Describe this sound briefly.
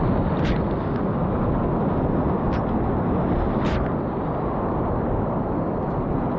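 Whitewater rapids rushing loudly and steadily around a kayak, heard from on board, with a few sharp clicks scattered through.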